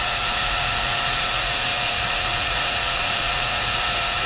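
Steady faint hum and whir of a machine spindle running with a small reamer chucked in it, level and unchanging.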